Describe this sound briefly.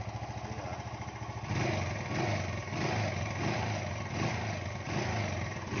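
Bored-up Honda Grand single-cylinder four-stroke engine, fitted with a 52 mm piston and a performance camshaft, idling steadily.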